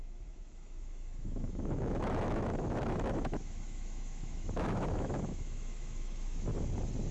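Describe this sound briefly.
Hyundai Creta 1.6 turbodiesel automatic SUV moving off, heard from inside the cabin.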